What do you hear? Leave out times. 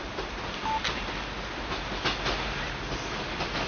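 A passenger train approaching along the track, a steady low rumble with scattered sharp clicks from the wheels over the rails.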